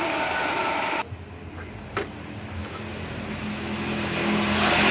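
Motor vehicle engine running, growing louder through the second half, with a single sharp click near the middle.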